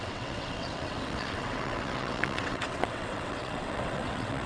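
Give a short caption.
Steady hum of distant road traffic in a built-up area.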